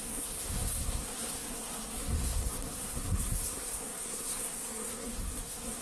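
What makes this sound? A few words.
honeybee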